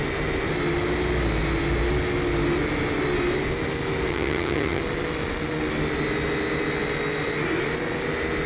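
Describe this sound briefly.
Syma X5C quadcopter's four small brushed motors and propellers whining steadily, close to its own onboard camera's microphone. Several pitches waver up and down together as the motor speeds change in flight.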